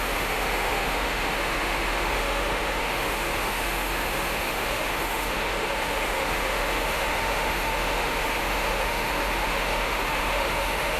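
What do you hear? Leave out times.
Scania R420 timber truck's diesel engine running steadily under crane work, driving the hydraulic log crane as it swings a log onto the trailer.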